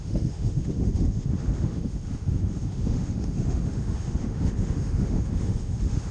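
Wind buffeting a GoPro action camera's microphone as it rides down a ski slope with a snowboarder: a loud, uneven, gusting rumble that never lets up.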